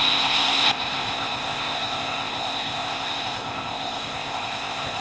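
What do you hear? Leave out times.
F-35B's jet engine running at ground idle: a steady high-pitched whine over a loud rushing noise, changing abruptly a few times between shots.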